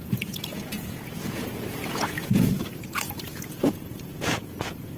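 Scattered knocks and bumps on a wooden boat's hull and gunwale as it is handled and moved, with a dull thump about halfway through and a sharper, louder knock near four seconds, over a faint rustle of water and weeds.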